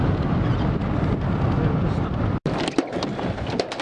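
Steady road and engine noise of a moving car. After a sudden break about two and a half seconds in, rain takes over, with many sharp clicks of drops striking close by.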